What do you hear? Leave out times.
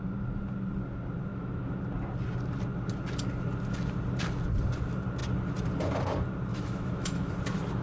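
A steady mechanical hum runs throughout.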